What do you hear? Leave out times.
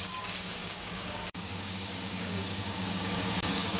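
Oil sizzling steadily under a banana-leaf-wrapped fish parcel frying on a hot iron tawa, with a steady low hum underneath.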